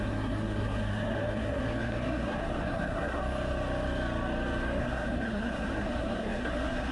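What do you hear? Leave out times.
CFMoto X8 ATV's V-twin engine running under load on a short climb in four-wheel drive, its pitch wavering with the throttle.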